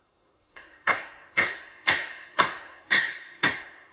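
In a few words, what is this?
tool blows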